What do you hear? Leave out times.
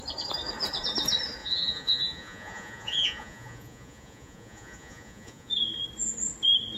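American Singer canary singing.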